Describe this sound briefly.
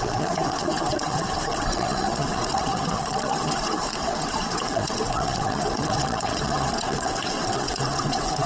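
Underwater noise heard through a camera housing: a steady rush of water with scattered faint clicks.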